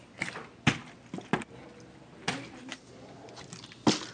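Plastic water bottle being flipped and knocking down onto a table: four sharp knocks, the loudest near the end.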